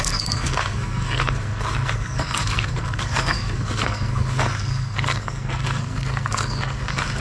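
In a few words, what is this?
footsteps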